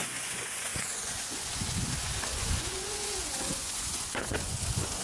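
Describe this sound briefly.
Raw smash burger patties sizzling on a hot steel flat-top griddle, a steady frying hiss. A few light clicks come through it.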